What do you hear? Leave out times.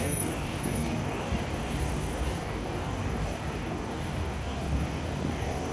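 Road traffic on a busy city street: a bus's engine running close by, with other traffic behind it, making a steady low rumble.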